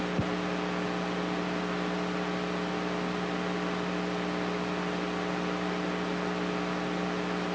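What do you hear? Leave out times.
Steady electrical hum with a stack of even overtones, typical of mains hum in a microphone or sound-system feed.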